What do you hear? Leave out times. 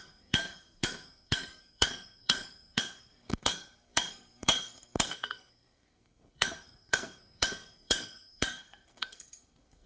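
Blacksmith's hammer striking a red-hot steel bar on the anvil face while forging a square corner.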